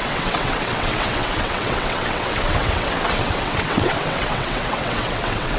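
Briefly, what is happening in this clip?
Shallow stream running over rocks, a steady rush of water, with a thin steady high whine above it.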